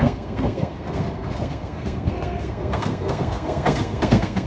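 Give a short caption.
Moving express train heard from its open coach door: a steady rumble of the wheels with a rapid clickety-clack over rail joints and points.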